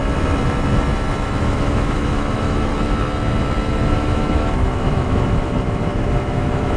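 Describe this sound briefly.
A Suzuki Gixxer SF's single-cylinder engine accelerates hard through the gears.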